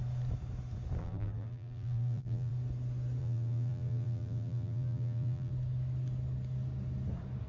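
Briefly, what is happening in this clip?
Suzuki 115 hp outboard motor on a rigid inflatable boat running steadily at speed, a constant low drone, with wind buffeting the microphone and water rushing in the wake.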